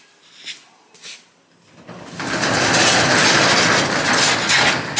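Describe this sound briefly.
Keys and a lock clicking.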